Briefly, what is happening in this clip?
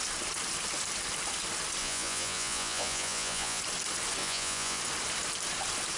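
Steady rain falling, an even hiss with many separate drops striking close by.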